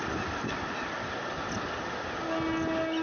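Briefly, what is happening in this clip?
Horn of an Indian Railways MEMU electric train sounding three steady two-note blasts as it approaches.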